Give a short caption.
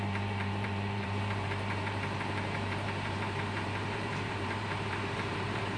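Whirlpool microwave oven being set and started.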